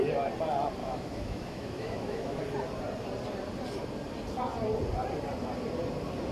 Cl., Medellín, Antioquia, Colombia - Estación metro San Antonio
Información Geoespacial
(latitud: 6.247298, longitud: -75.569717)
Estación San Antonio
Descripción
Sonido Tónico: Bulla de gente hablando
Señal Sonora: Llegada del metro
Micrófono dinámico (celular)
Altura: 1,60 cm
Duración: 2:50
Luis Miguel Henao
Daniel Zuluaga